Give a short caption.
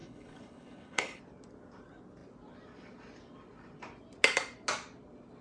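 About a dozen sharp plastic clicks and taps at irregular intervals.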